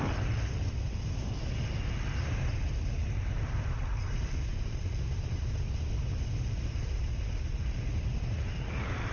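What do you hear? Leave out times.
Paramotor's Eos 150 two-stroke engine running steadily in flight, with wind rushing over the microphone; the engine is losing power and held to about 6000 rpm.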